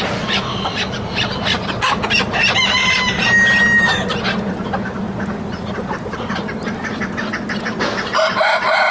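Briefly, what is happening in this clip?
Chickens clucking and calling.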